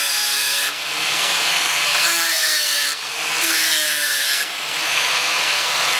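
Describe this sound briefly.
Power grinding on steel.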